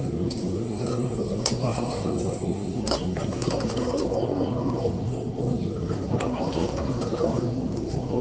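Spotted dove cooing faintly, soft low coos over a steady outdoor hiss, with one sharp click about one and a half seconds in.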